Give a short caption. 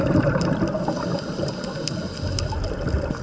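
Bubbling and gurgling water heard underwater during a scuba dive, most likely from a diver's regulator exhaust bubbles, swelling and fading in waves.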